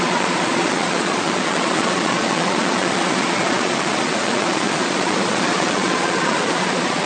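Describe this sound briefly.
Indoor water park din: a steady rush of moving water from the pools and water features, with faint scattered voices of the swimmers beneath it.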